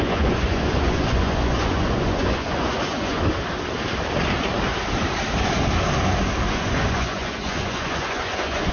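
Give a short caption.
Hurricane-force wind and driving rain in Hurricane Grace's eyewall: a loud, steady rush that swells and eases in gusts, with wind buffeting the microphone.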